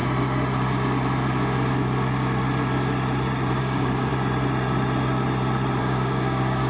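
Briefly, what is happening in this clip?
Kubota DC70 Plus combine harvester's diesel engine running steadily, a constant low drone.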